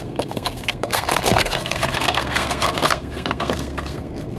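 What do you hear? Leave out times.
Foil wrapper of a baseball trading-card pack crinkling and crackling as it is handled and opened.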